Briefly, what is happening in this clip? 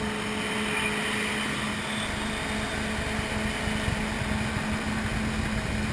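Personal watercraft engine running steadily at cruising speed: an even engine drone over a constant rushing of wind and water.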